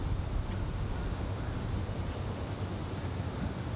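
Wind buffeting the microphone: a steady, loud rushing rumble, heaviest in the low end.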